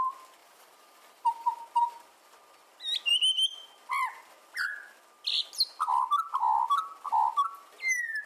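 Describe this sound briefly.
Pied butcherbird singing: a long run of clear whistled notes, many sliding up or down in pitch, in short varied phrases with brief gaps between them.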